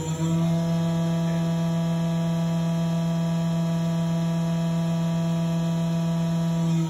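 Samsung MCV50 vertical machining center's spindle running at a steady speed, giving a loud, steady whine over a strong hum. Near the end the pitch starts to shift as the spindle changes speed.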